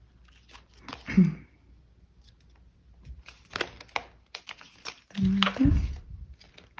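Paper rustling and crinkling in short, scattered bursts as glued paper fruit slices are folded and pressed together by hand. Two brief murmurs from a woman's voice, about one and a half seconds in and again near six seconds, are the loudest sounds.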